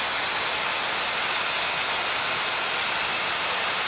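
Steady, even hiss of a Boeing 787-9 flight deck in flight on approach: airflow and ventilation noise, with no tone or rhythm in it.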